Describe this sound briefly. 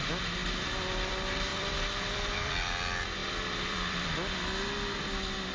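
Motorcycle engine heard from the rider's own bike, its pitch rising and falling again and again as it revs through the gears.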